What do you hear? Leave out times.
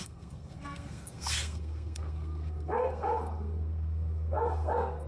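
A dog chewing a plush toy.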